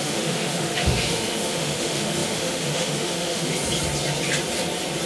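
Bathroom sink tap running steadily while a face is rinsed under it, with a few splashes of water as foaming face wash is washed off.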